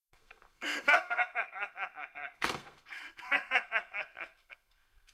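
Hearty laughter, a rapid ha-ha-ha at about six beats a second, broken a little before halfway by one sharp thump. The laughter then picks up again and trails off.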